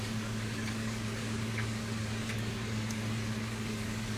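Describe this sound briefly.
A steady low motor hum with a faint hiss over it, unchanging throughout.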